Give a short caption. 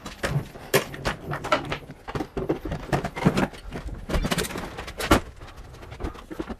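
Irregular knocks, clicks and light rattles of footsteps on a work van's floor and hard plastic Milwaukee Packout tool boxes being handled.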